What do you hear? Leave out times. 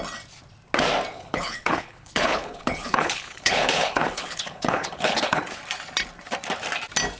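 Hand food-prep sounds.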